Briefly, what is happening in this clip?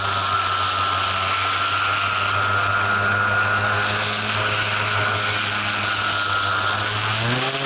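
Model T-28 airplane's motor and propeller running steadily in flight, a pitched hum with a whine above it.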